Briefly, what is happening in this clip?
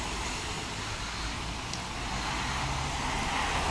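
City buses passing close by at low speed.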